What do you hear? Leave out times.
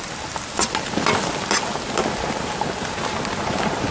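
Sliced mushrooms frying with onion, garlic and spices in hot oil in a large pan: a steady sizzle.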